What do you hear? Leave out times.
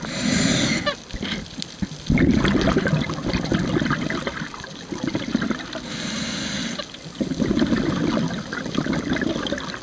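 Scuba diver breathing through a regulator underwater.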